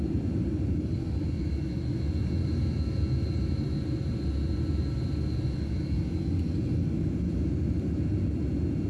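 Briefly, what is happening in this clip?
Steady low rumble of a jet airliner's engines and airframe heard inside the passenger cabin while the plane is on the ground, with a faint steady high whine above it.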